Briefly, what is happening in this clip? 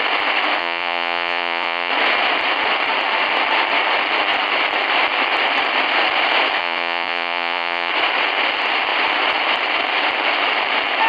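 Tecsun PL-450 shortwave receiver tuned to 2132 kHz, giving steady static hiss with light crackle.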